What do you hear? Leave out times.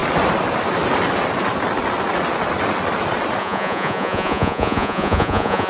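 Strings of firecrackers going off in a continuous rapid crackle of pops.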